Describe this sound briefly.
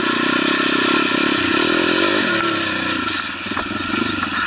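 Off-road dirt bike engine running hard as the bike is ridden over sand and dirt tracks. Its pitch rises and falls with the throttle.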